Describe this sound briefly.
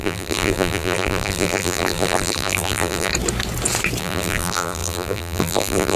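Close-miked mouth sounds of someone eating ice cream cake.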